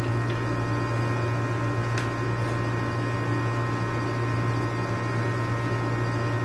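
Steady electrical mains hum, with a couple of faint clicks.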